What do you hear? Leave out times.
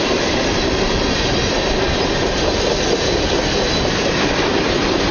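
Manifest freight train's cars passing close at speed.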